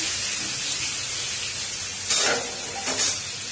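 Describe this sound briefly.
Chopped onions frying in hot oil in a steel wok.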